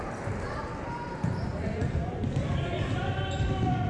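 A basketball being dribbled on a hardwood gym floor, with indistinct shouting voices echoing around the hall.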